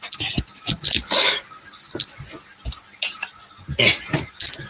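Scattered faint clicks and light taps, with a short rustle about a second in.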